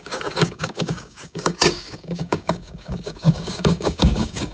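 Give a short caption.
Red plastic trim removal tool prying at the plastic mounting base of a Chevy Camaro's sun visor: irregular clicks, scrapes and knocks of plastic on plastic, with a few duller thumps.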